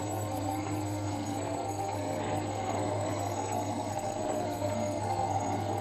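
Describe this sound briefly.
Century-old shop coffee grinder running with a steady whirring hum, likened to a sewing machine.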